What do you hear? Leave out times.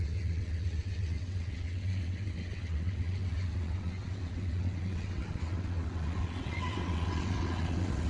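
Norfolk Southern freight train rolling past: the diesel locomotives' steady low rumble gives way to freight cars' wheels clicking and rattling over the rails.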